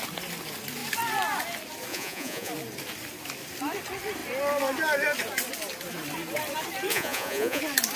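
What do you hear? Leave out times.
Indistinct chatter of several people talking along a busy walking path, voices at a distance rather than close to the microphone.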